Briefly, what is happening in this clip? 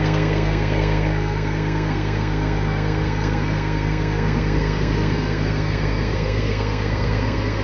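Small Solis compact tractor's diesel engine running steadily as the tractor drives with a backhoe on the back.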